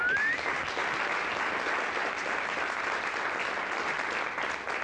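Audience applauding steadily, with one whistle that rises and stops about half a second in.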